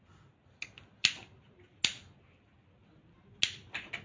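Sharp plastic clicks from a white one-gang light switch being handled and turned over in the hands: a few spaced clicks, then a quicker cluster of four near the end.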